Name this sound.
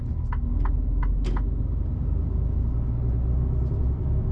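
truck indicator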